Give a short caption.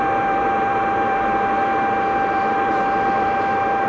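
Bench grinder with a buffing wheel running while a small wooden handle piece is pressed against it by hand, a rough, uneven rubbing hiss that comes and goes as the piece is worked and lifted off.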